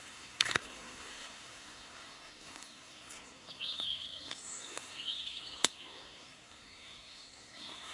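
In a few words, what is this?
fly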